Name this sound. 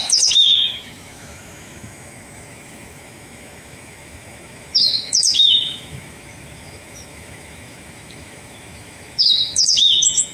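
bird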